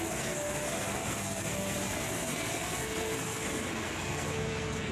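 A steady mechanical hum with a faint tone, over an even wash of background noise.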